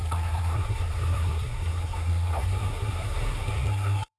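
Low steady rumble aboard a small outboard-powered fishing boat, with a few faint knocks; the sound cuts off abruptly about four seconds in.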